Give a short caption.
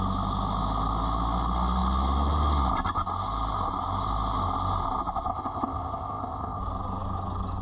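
Off-road four-wheel-drive vehicle's engine running as it drives, steady and loud, its pitch rising and falling with the throttle.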